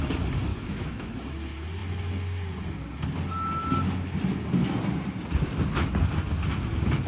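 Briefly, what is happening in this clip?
Skid steer engine running steadily.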